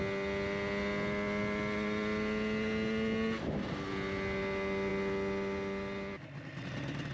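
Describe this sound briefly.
Freshly rebuilt Yamaha RD350LC two-stroke parallel-twin engine running at a steady cruise.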